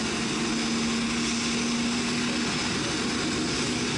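Loud, steady jet noise from an Airbus A330-900neo airliner during pushback by a towbar tug, with a steady drone underneath.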